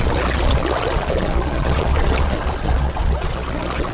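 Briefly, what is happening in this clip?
Water splashing and rushing along the hull of a small sailing yacht under way, with wind buffeting the microphone in an uneven low rumble.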